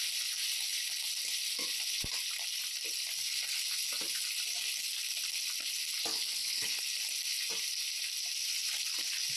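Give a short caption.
Beef short ribs searing in oil in a stainless steel skillet: a steady sizzle, with scattered small clicks and taps as metal tongs turn the pieces.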